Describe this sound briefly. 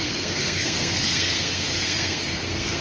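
MIG welding on steel square tubing: a continuous hissing arc noise over a low mains hum.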